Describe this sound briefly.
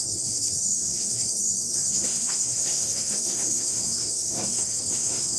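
A steady, high-pitched chorus of insects runs throughout. Over it are many small irregular clicks and smacks from kittens lapping and chewing soup from a bowl.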